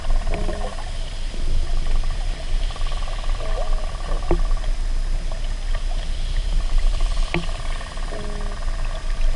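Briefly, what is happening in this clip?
Underwater ambience picked up by a GoPro inside its waterproof housing: a steady, muffled low rumble, with about a dozen sharp clicks and short low knocks scattered at irregular intervals.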